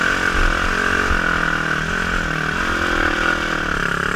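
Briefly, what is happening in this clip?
KTM 250 SXF four-stroke single-cylinder dirt bike engine under way.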